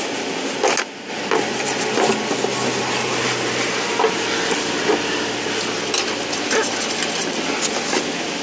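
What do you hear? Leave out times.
Rag rubbing and wiping with acetone, with scattered light clicks and knocks from handling a metal tool and a metal acetone can, over a steady background hiss.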